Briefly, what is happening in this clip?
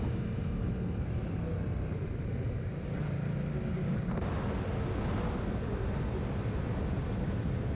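Yamaha MT-07's 689 cc parallel-twin engine running under a rider on the road, with wind noise over the microphone.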